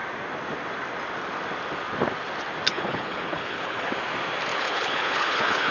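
Articulated low-floor tram approaching on street track, its running noise growing steadily louder through the second half, with wind buffeting the microphone.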